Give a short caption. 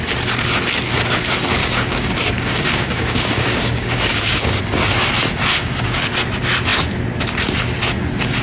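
Rust being scraped and scrubbed off a rusty metal 1960s Pepsi bottle opener with a small hand tool, in many quick rasping strokes.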